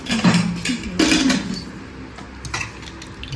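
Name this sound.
dishes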